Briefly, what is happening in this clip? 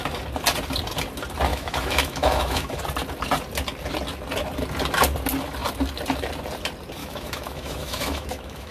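Live Dungeness crabs clambering over one another in a plastic bin, their shells and claws knocking and scraping in irregular clicks, over a low steady hum.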